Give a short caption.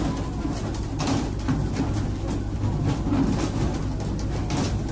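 Fishing boat's engine droning under rushing sea water, with frequent sharp slaps and splashes as tuna are jerked out of the water on poles and flung onto the deck.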